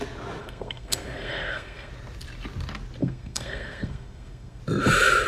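A woman's quiet breathing with a few light clicks, then a short, sharp breath of air about four and a half seconds in, as she gets ready to burp.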